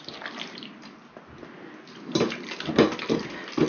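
Fish roe being rubbed by hand through a fine metal sieve: a run of wet, squelching scrapes, louder and more frequent in the second half.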